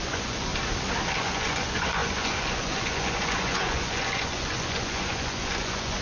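Wires and connectors being handled inside an open metal fluorescent light fixture: light rustling with a handful of sharp ticks and clicks at irregular moments, the loudest about one and a half and three and a half seconds in, over a steady hiss.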